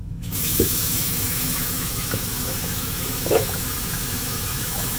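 A tap is turned on about half a second in and runs steadily into a sink, with a few faint knocks.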